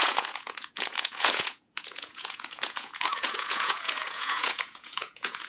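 Sealed plastic blind-box pouch being torn open and crumpled by hand: a dense crinkling rustle, broken by a brief gap about one and a half seconds in.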